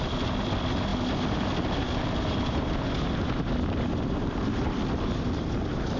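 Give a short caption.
Racing go-kart engine running hard at speed, its pitch shifting as the throttle comes and goes, with wind buffeting the onboard microphone.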